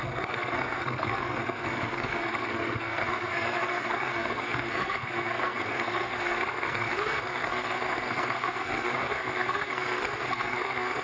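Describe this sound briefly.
Onboard sound of an unlimited hydroplane at racing speed: its turbine engine running steadily under the rush of wind and spray from the hull.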